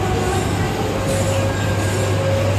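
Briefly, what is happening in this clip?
A steady low hum under a continuous rumbling noise, like machinery running in an echoing hall.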